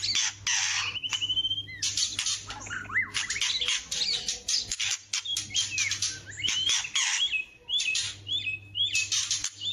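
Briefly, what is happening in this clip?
White-rumped shamas, female and male, singing together: a fast, nearly unbroken stream of harsh chattering notes mixed with gliding whistles.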